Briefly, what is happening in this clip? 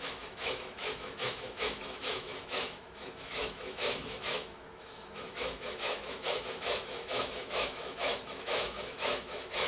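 A fork beating a mixture in a stainless steel bowl.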